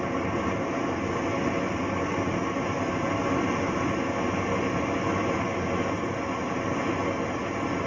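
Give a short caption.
Steady, loud mechanical roar with a hum of steady tones running through it, unchanging throughout.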